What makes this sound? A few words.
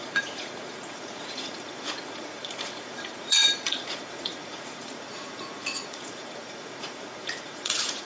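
spoon and bowl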